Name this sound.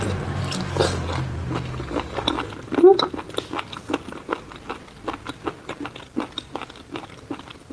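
chewing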